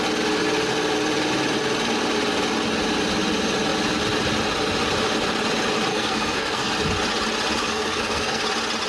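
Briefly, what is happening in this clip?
Ryobi electric drill with a 3/8-inch bit enlarging pilot holes in sheet steel for riv nuts.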